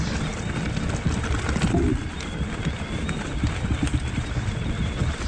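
Mountain bike riding fast over a rough, stony trail: a constant low rumble with a dense, irregular rattle of knocks as the tyres hit stones and the bike jolts, picked up by a handlebar-mounted camera.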